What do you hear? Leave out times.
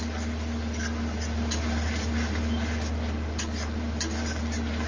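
Metal spatula stirring and scraping masala in an iron kadai.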